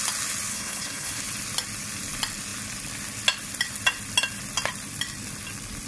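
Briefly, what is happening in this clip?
Food frying in a pan.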